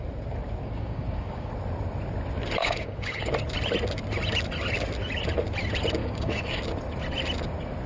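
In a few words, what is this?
fishing reel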